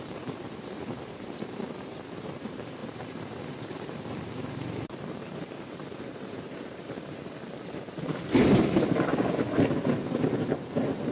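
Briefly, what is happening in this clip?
Steady heavy rain with thunder.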